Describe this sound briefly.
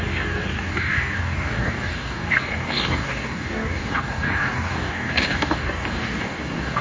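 A large knife shaving the skin off a bottle gourd in soft scraping strokes.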